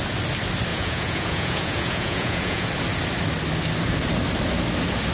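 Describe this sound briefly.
Heavy rain pouring down steadily in a downpour, with a low rumble that swells and fades beneath it a few times.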